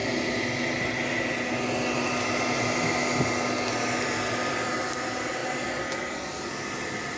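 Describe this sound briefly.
Hair dryer running steadily, its motor and fan blowing air to fan a wood-stove fire.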